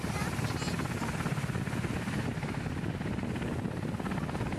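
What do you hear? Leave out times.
Coast Guard helicopter flying low over the sea, its rotor chopping in a fast, even beat.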